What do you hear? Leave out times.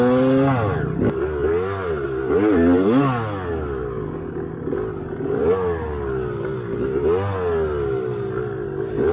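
Yamaha YZ250 two-stroke dirt bike engine being ridden, its revs rising and falling constantly with the throttle.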